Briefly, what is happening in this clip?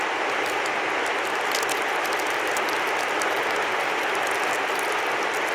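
A river flowing steadily, a constant rushing of water, with scattered faint high ticks through it.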